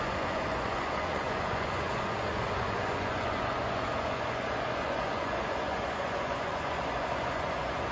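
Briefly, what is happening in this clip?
Volvo FH 540's 13-litre six-cylinder diesel idling steadily.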